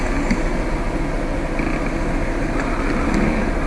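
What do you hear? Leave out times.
Low steady rumble and hiss inside a vehicle cabin.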